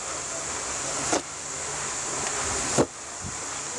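A steady rushing noise that slowly grows louder, with a low hum under it and two short knocks, one about one and a half seconds in and a sharper one about three seconds in.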